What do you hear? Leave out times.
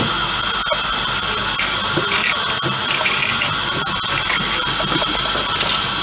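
Scattered light clicks, taps and small knocks of vegetables being handled in a plastic basin, over a steady background hiss.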